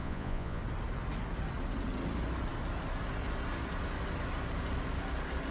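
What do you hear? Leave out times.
Fire truck's engine running steadily and loudly.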